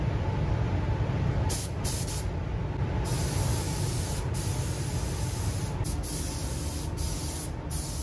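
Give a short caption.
Compressed-air gravity-feed spray gun hissing as primer goes onto a car's bare bodywork panels, over the steady running of the paint booth's ventilation fans.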